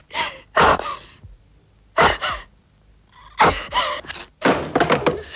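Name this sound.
gasping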